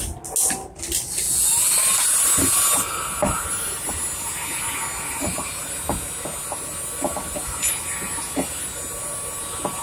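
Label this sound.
heat gun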